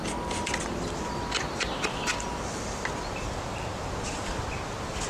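A few sharp clicks and light rustles of someone moving on dry leaf litter and handling a knife and a wooden stick. Faint short bird chirps sound in the second half.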